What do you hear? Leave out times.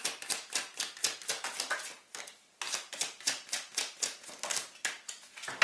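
A deck of tarot cards being shuffled by hand.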